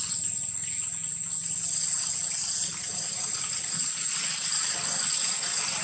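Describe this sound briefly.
Outdoor ambience: a steady high-pitched insect drone over a low distant engine hum.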